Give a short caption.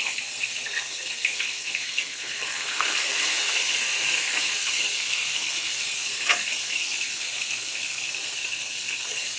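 Whole fish frying in hot oil in a steel wok: a steady sizzle with fine crackling that starts suddenly as the first fish goes into the oil.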